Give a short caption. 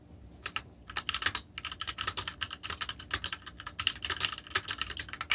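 Fast, continuous typing on a mechanical keyboard with Gateron Yellow linear switches: a dense run of key clacks with a couple of short pauses.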